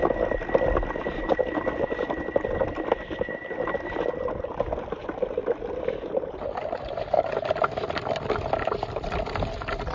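Shallow water splashing and sloshing as a plastic toy tractor and its mud-loaded trolley are pulled through it.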